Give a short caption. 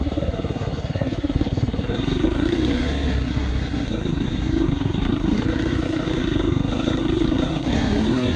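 Husqvarna dirt bike engine running throughout as it is ridden over rough single track, the revs rising and falling with the throttle. Occasional sharp knocks and clatter from the bike hitting rocks and roots.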